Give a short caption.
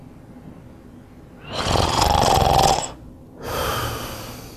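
Snoring.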